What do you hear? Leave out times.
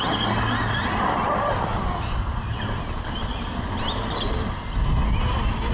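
Arrma brushless electric RC car being driven over grass, its motor whine mixed with tyre and chassis noise and wind on the microphone.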